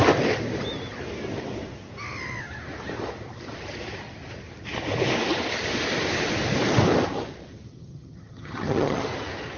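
Small sea waves breaking and washing up a sand beach in three surges, the first the loudest. Between the first two waves come a couple of short, thin gull cries.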